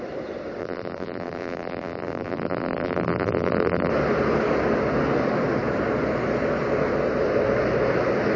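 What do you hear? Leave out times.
Diesel locomotive engine droning as it approaches, swelling and fading.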